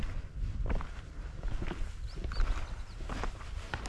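A hiker's footsteps walking down a mountain trail: irregular steps about a half second apart.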